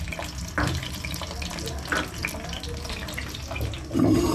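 Sliced garlic sizzling in hot ghee in a steel pan, with a couple of soft clicks. About four seconds in, a short louder scrape as the lid of a clay pot is handled.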